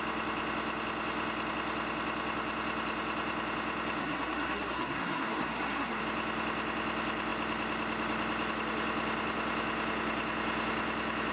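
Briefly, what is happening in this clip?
Diesel engine of a Volvo fire truck carrying a Bronto Skylift aerial platform, running steadily to power the platform's hydraulics.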